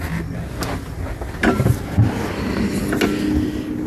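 Latches of a Super ATV flip-up UTV windshield being snapped shut by hand: a few short, sharp clicks, the loudest about two seconds in.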